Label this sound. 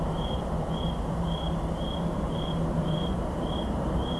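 cricket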